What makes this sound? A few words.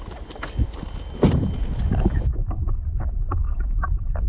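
underwater sound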